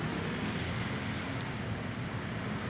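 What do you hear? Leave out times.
Street traffic.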